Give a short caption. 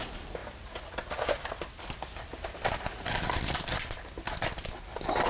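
Foil wrapper of a 2017 Panini XR football card pack crinkling and being torn open, with the cardboard box handled, in a string of short crackles and rips.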